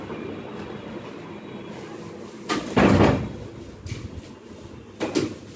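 A door being shut: a loud thud about two and a half seconds in, then a few lighter knocks and clicks near the end.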